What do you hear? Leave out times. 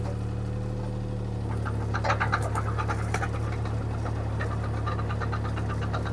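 Bobcat T300 compact track loader's diesel engine running steadily.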